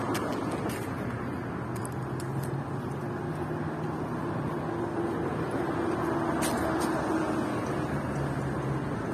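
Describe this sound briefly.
Road traffic on a city street.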